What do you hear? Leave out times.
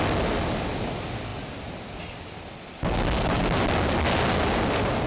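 Two heavy airstrike explosions on a tower block: a blast already fading into a long rumble.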